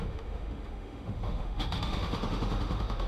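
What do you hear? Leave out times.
Excavator-mounted hydraulic breaker hammering rock in rapid repeated blows over the running diesel engine, heard from inside the cab.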